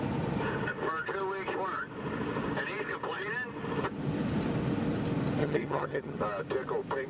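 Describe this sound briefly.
Steady engine and road noise inside a vehicle's cab at highway speed, with people talking over it.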